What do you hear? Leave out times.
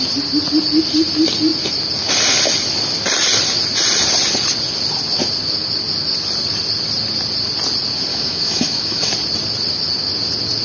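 Insects droning in one steady high-pitched tone in the forest.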